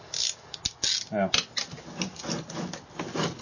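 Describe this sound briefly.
Socket ratchet clicking in irregular runs as the cylinder head bolts of a Briggs & Stratton 2 hp engine are undone, with small metallic clinks of the socket on the bolts.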